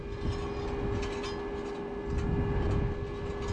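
Tractor engine running at idle with a low rumble, a steady high whine that cuts off near the end, and a few short clicks.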